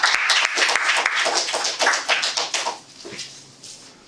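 A small audience clapping, dying away about three seconds in.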